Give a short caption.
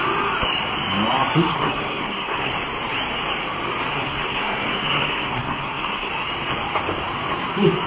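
Several Kyosho Mini-Z AWD radio-controlled drift cars running on a track: small electric motors whine up and down over a steady hiss. Faint voices come in briefly a few times.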